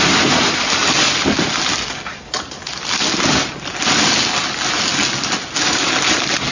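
Packaging bag rustling and crinkling in fits and starts as clothes are rummaged through and pulled out of it.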